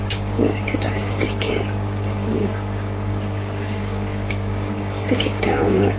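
A few small clicks and taps from handling plastic pots, over a steady low hum, with faint murmuring in places.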